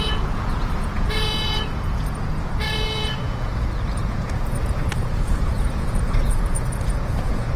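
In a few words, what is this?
car horn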